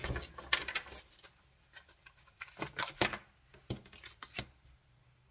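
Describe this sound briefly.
Tarot cards handled over a wooden table: a scattering of short, sharp taps and flicks as cards are drawn from the deck and one is laid down.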